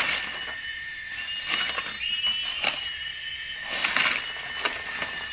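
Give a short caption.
A steady high-pitched drone of forest insects, with short rustles and snaps of dry leaves and sticks being handled, several times.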